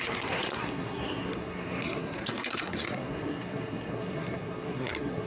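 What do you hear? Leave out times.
Hooked trout splashing and thrashing in shallow water at the creek's edge.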